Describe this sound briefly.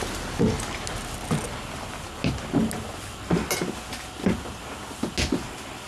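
Footsteps climbing the motorhome's entry steps and walking across its floor.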